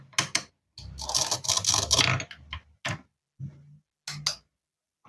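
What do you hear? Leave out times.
Plastic toy fruit being handled on a wooden cutting board: a run of sharp clicks and taps.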